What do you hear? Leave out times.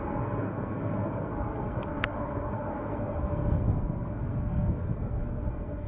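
Distant diesel train running, a steady drone and low rumble with a held hum, heard across open country. A few sharp clicks stand out over it.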